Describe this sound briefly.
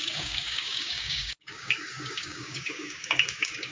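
Chicken heads and pork pieces deep-frying in hot oil: a loud, steady sizzle.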